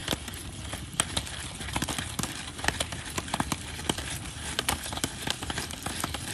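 Wood campfire crackling with irregular sharp snaps, while a popcorn pan is shaken back and forth on the metal grill grate over it, knocking and scraping against the grate.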